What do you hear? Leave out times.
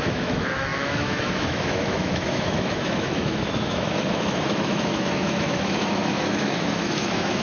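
Motor scooter engines running together in a dense, steady din.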